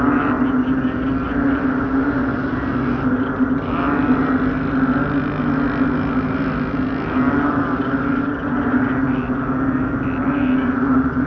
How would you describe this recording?
After som heavy rain in the evening before, there is full activity of the frogs in the field nearby! I belive several hundreds of them in chorus. Palakang bukid is the filipino name of this frog.